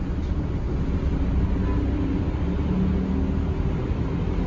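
Steady low rumble of a Mitsubishi Fuso city bus's engine and road noise, heard from inside the moving bus, with a faint engine hum that shifts in pitch.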